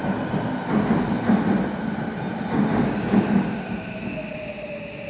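Odakyu electric commuter train running into the platform and slowing: the wheels rumble and clatter loudly on the rails as the cars pass, then fade. About four seconds in, a whine falling slowly in pitch and a steady high tone come in as it brakes.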